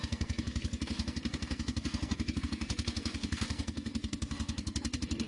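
Engine of a pump draining the pond, running steadily with a fast, even chug.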